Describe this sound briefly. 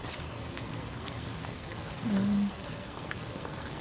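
Thick gravy with paneer simmering in a pan, a faint steady bubbling with small scattered pops.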